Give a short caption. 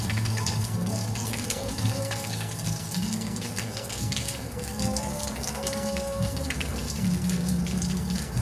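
Steady rain falling: a dense hiss of pattering drops over a low, steady hum.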